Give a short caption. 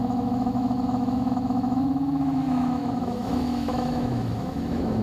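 Quadcopter's electric motors and propellers running, heard close up from a camera on its frame.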